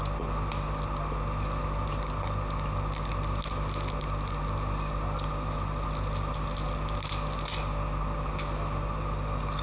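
Hands tearing apart a slab of oven-roasted beef with a charred crust: scattered soft squishes and crackles of the crust and meat fibres, with a few sharper ones in the second half, over a steady background hum.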